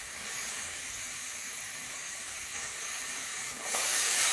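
Pressure cooker hissing as steam escapes through its valve, a sign that it has come up to pressure. A steady high hiss that swells louder for about a second near the end.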